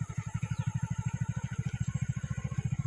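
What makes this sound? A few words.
engine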